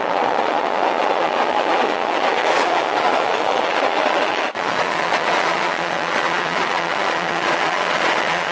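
Subway train running along the track through an underground station, a steady rumble of wheels on rail. About halfway through, the sound drops out for an instant and comes back as a steadier hum with faint held tones.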